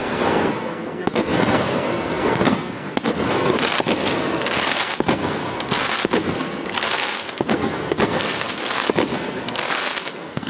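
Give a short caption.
A 30 mm consumer fireworks cake (TKPM815 "El Diablo", 35 shots) firing shot after shot.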